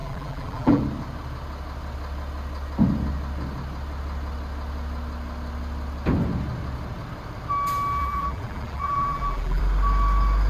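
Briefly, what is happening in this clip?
A Freightliner FL70 dump truck's diesel engine running.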